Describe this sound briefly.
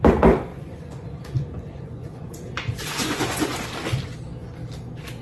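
Kitchen sounds.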